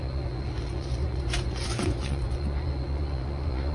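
Kitten scuffling in clay cat litter in a plastic litter tray, with a single sharp thump about two seconds in as it jumps out onto the tile floor, over a low steady hum.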